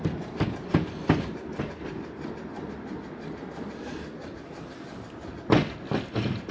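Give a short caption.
Doors and hardboard panels rattling and knocking in their frames, shaken by a rotary subwoofer playing a 3 Hz sine wave. There is a steady clatter with repeated sharp knocks.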